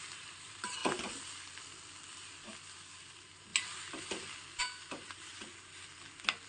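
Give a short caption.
Metal ladle stirring and scraping mashed potato in a kadai, with a few sharp clinks of the ladle against the pan, over a steady light sizzle of the onion and potato frying in oil.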